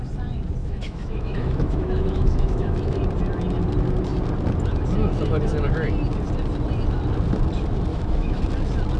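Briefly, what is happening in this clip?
Car cabin noise while driving at road speed: steady tyre and engine noise.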